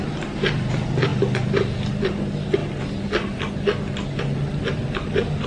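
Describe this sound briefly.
Chewing a bite of Vietnamese fresh spring roll (rice paper wrapped around shrimp, pork and garlic chives).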